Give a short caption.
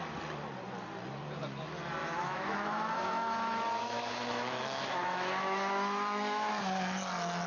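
Autocross racing car engines revving hard on a dirt track, the pitch climbing and dropping again and again as the cars accelerate out of corners and lift off, with two engines heard at once at times.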